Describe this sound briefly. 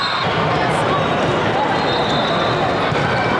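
Volleyball game noise in a large hall: balls being struck and bouncing on the courts, short high-pitched squeaks at intervals, and a steady chatter of players and spectators.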